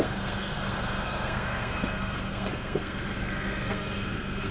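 A steady low rumble with a few scattered sharp knocks, the loudest just after the start.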